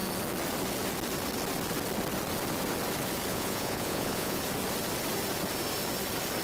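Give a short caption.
S550 hexacopter's six motors and propellers running steadily, heard loud and close from the onboard camera, with a dense rushing noise over them.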